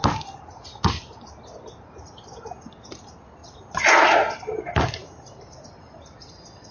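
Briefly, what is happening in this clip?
A basketball bouncing on an outdoor court between shots, in sharp single bounces.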